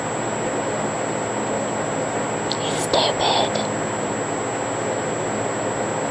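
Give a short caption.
Steady hiss of background noise with a faint constant high whine.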